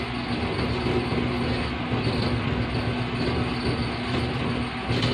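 Steady running noise inside the cab of a GEU-40 diesel locomotive on the move: a continuous engine hum over the rumble of the train on the track.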